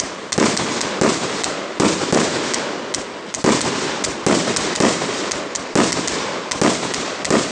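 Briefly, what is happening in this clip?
Pyromooi E5628 'Night Shock' firework battery firing a long volley.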